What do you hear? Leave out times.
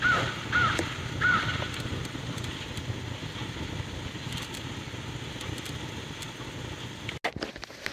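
Steady hum of distant highway traffic.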